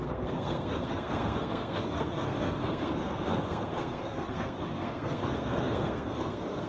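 Blow torch flame burning with a steady, loud hiss as it toasts slices of bread on a griddle.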